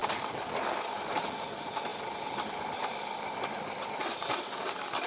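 Alpine coaster sled's wheels running fast along the steel tube rails: a steady rolling rattle with a faint whine under it and scattered sharp clicks.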